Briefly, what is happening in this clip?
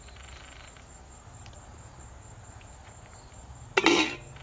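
Hands rubbing and scraping green plant material, in three bursts of dry rasping.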